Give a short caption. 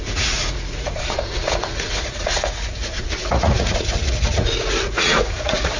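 A cloth rubbing and buffing a hard armor bracer to polish off freshly applied Rub 'n Buff wax finish, a run of quick scratchy strokes.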